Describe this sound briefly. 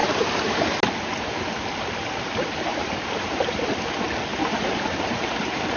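Small rocky stream running steadily, an even rush of water.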